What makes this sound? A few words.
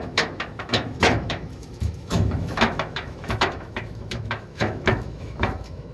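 footsteps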